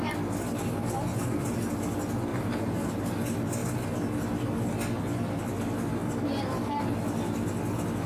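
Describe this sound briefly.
Steady low hum of a supermarket's open refrigerated display cases and ventilation, made of several constant tones with a few faint clicks.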